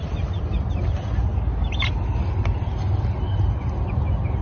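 Young Wyandotte and Black Australorp chicks peeping faintly, short high chirps scattered through, with a brighter cluster about two seconds in, over a steady low rumble.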